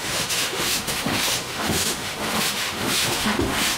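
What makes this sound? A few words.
costume rustle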